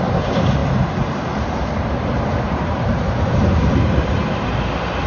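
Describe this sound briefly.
Low rumble heard inside a Sapporo City Tram 8510-series streetcar.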